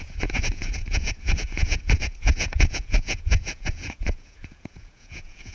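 Wind buffeting and rapid, irregular knocks on a body-worn action camera as the wearer runs: footfalls and the jostling mount. It eases off about four seconds in.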